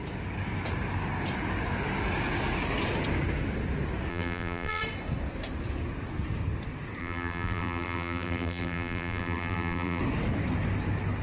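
Street traffic, with vehicles passing in swells, and one short car horn toot about four and a half seconds in, the loudest sound.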